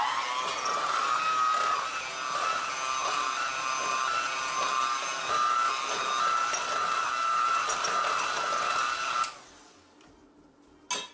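Electric hand mixer beating dry ingredients in a glass bowl: the motor spins up with a quickly rising whine just after the start, runs steadily for about ten seconds, then stops suddenly. A few short clicks follow near the end.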